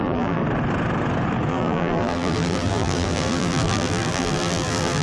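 Several racing lawn mowers' small engines running at once as the pack laps the track, a steady, even engine noise.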